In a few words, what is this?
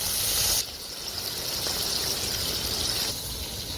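frying food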